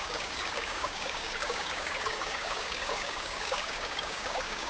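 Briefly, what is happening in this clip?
Shallow stream running over pebbles: a steady babble of trickling water with many small splashes and gurgles.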